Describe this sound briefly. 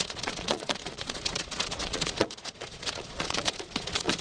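Hail and heavy rain pelting down: a dense, irregular rattle of sharp hailstone strikes over a steady wash of rain.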